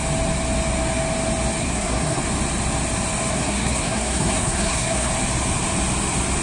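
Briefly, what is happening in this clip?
Ceksan CityRay street sweeper truck running its suction system, with the hand-held leaf hose vacuuming fallen leaves from the curb.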